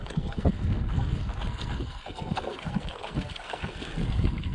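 Hooked brown trout thrashing at the surface, throwing irregular splashes over lapping water, with a low wind rumble on the microphone.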